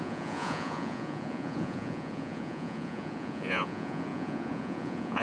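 Steady road and engine noise of a moving car, heard from inside the cabin. A short vocal sound comes about three and a half seconds in.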